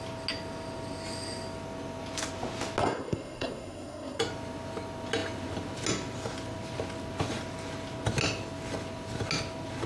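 Glass bowls clinking and tapping together as spices are tipped from small glass prep bowls into a glass mixing bowl and stirred. It is a string of sharp, irregular clinks, some with a short glassy ring, the loudest about a third of the way in and again near three-quarters. A faint steady hum runs underneath.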